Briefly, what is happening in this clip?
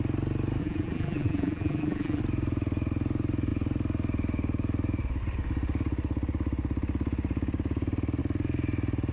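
Enduro dirt bike engine running steadily while ridden along a trail, with a few short knocks through it.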